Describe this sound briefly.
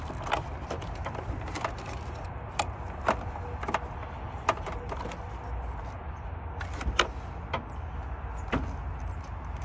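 Scattered sharp metallic clicks and clinks of a wrench and metal parts being handled while wiring is connected in a car's engine bay, over a steady low rumble.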